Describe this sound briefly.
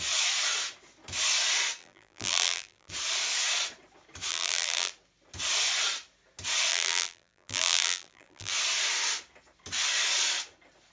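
Wire brush raked hard along a board of pink insulation foam, digging into it to carve a weathered wood grain.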